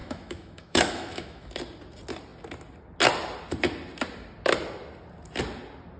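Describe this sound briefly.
Vinyl wrap film snapping and crackling as it is pulled up and released against a car door panel: about eight sharp snaps at uneven intervals, each with a short crackle.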